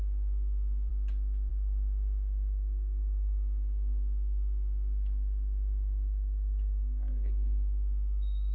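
Loud, steady electrical mains hum: a low buzz with a ladder of evenly spaced overtones. A few faint clicks sound over it, a short voice sound comes about seven seconds in, and a thin high whine starts about eight seconds in.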